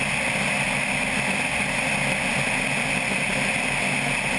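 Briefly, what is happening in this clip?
Single-engine floatplane's engine and propeller droning steadily in cruise, heard from outside the cabin with air rushing past.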